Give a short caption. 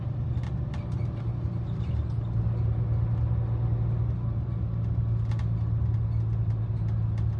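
Scania OmniDekka double-decker bus heard from the upper deck while under way: a steady low engine drone that changes note as the bus pulls through its gears, with a faint whine rising and falling above it. Scattered short rattles and clicks come from the interior fittings.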